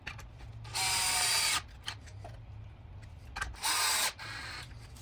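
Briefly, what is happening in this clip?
DeWalt cordless drill driving drywall screws into pallet-wood boards: two short runs of the motor whine.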